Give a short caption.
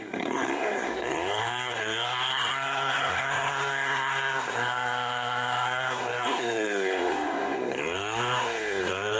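Two-stroke chainsaw bucking the trunk of a felled bendo tree, revved repeatedly. It is held at high revs through the cuts and drops back toward idle between them.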